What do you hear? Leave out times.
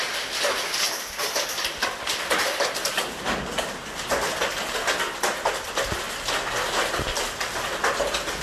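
Half-inch hail falling hard, a dense patter of sharp clicks and taps as hailstones hit paving stones, a glass tabletop and metal chairs.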